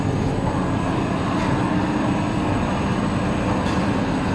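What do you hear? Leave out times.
Foil coating machine line running: a steady machine hum and rolling noise from its rollers and drives, with a thin high whine over it and a few sharp clicks.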